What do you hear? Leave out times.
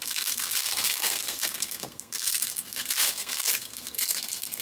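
Plastic and foil trading-card pack wrappers crinkling and tearing as packs are opened, in a run of short irregular rustles.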